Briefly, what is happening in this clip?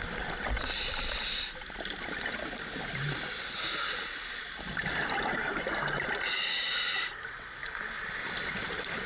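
Scuba diver breathing through a regulator underwater.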